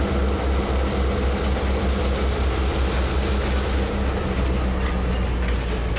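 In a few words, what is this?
diesel locomotive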